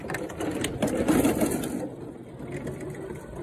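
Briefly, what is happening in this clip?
Toro Wheel Horse 210-5 lawn tractor coasting downhill with its engine off: tyres rolling over cracked asphalt and the chassis rattling.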